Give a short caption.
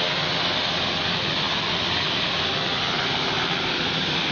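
Helicopter descending to land, its engine and rotor making a steady, unbroken noise.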